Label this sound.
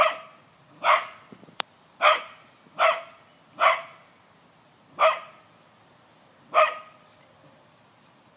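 dog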